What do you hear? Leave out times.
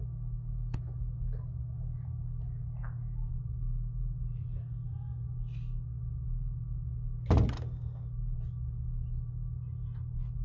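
Steel grille lift gate sliding shut with a loud metallic clank.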